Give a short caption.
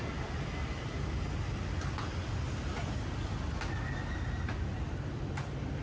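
Steady city street traffic: a continuous low rumble of passing cars and motorbikes.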